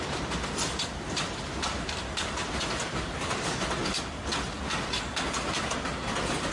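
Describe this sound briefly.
Bombardier R62A subway train rolling past on an elevated steel structure, its wheels clattering over the rail joints with rapid sharp clicks.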